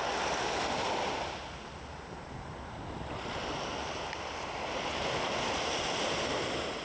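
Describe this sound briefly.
Small Baltic Sea waves washing onto a sandy beach.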